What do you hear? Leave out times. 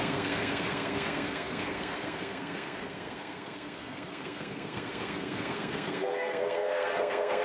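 Wheel and carriage noise of a steam-hauled passenger train on the move, heard from inside a carriage.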